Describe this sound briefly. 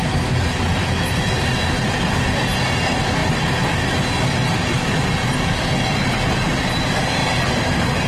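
Empty coal gondolas of a freight train rolling past, their steel wheels making a steady rolling noise on the rails. A few faint, steady high-pitched tones sit over the rolling noise.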